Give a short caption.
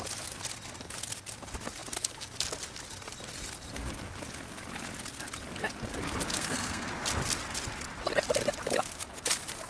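Irregular knocks, taps and rustling from hands working inside a bare van: a plywood wall panel and foil insulation being handled and fitted against the metal body.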